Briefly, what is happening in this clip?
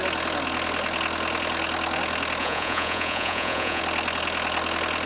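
Car engine idling steadily, heard in several spliced stretches.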